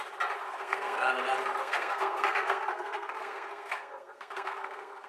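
Draw drum being turned, the small numbered plastic balls clattering around inside it for about five seconds.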